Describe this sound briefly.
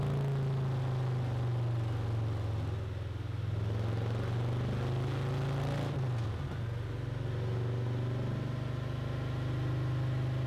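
A 2020 Harley-Davidson Road Glide's Milwaukee-Eight V-twin running on a chassis dyno through a Khrome Werks 2-into-1 exhaust with three-step headers, its pitch falling and rising as the revs change.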